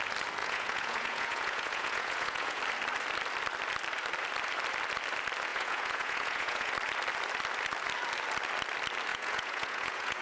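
Audience applauding at the close of a dance performance: dense, steady clapping.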